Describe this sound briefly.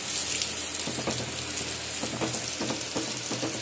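Garlic cloves and dried prawns sizzling in hot oil in a clay pot, with a steady hiss.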